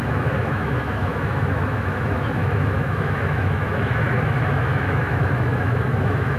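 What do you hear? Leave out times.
Low, steady rumble of the approaching CSX freight train's diesel locomotives heard from across the river, growing slightly louder.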